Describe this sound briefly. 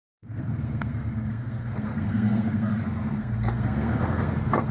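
Nissan Patrol GU 4x4's engine running under load as it crawls up a rock step.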